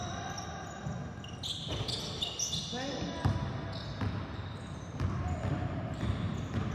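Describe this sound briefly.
Basketball bouncing on a hardwood gym floor during live play, with players' voices calling out, echoing in a large indoor hall.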